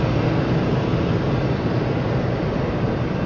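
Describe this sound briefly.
Versatile 210 Nemesis tractor driving over and away from the camera, its diesel engine running steadily, with a deep hum under a broad rush of noise.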